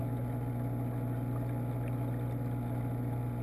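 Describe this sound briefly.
Steady low hum of an aquarium's water pump running, heard underwater through the tank water by a camera submerged in the tank, unchanging throughout.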